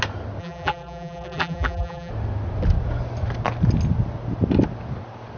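Scattered sharp clicks and light metallic rattles of a ratchet, socket and bolts being handled at the tail light, about half a dozen in all, over a low steady hum that fades out near the end.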